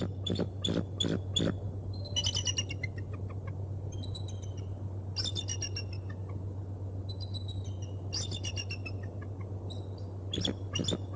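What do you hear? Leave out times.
Bald eagle calling: repeated series of high, thin chattering whistles, some notes falling in pitch, coming in bursts throughout. A steady low hum runs underneath.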